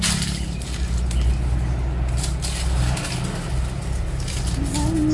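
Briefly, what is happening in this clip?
Dry nipa palm leaves rustling and crackling as they are handled to make pawid thatch, with birds chirping at intervals.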